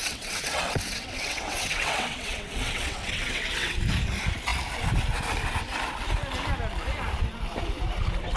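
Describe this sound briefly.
Indistinct background voices over outdoor noise, with scattered sharp clicks.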